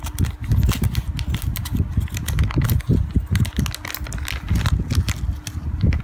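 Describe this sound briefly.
Plastic snack wrapper crinkling and crackling in gloved hands while scissors cut it open: a dense run of irregular sharp crackles and rustles over low handling thumps.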